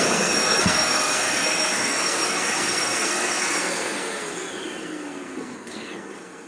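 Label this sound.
vacuum cleaner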